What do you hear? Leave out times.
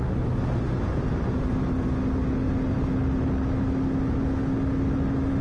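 Royal Enfield Himalayan 452's single-cylinder engine and exhaust running hard at high cruising speed.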